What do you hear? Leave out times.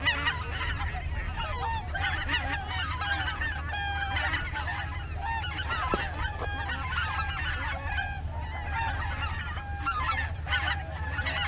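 A flock of greater white-fronted geese calling in flight: many overlapping honks and yelps run on without a break.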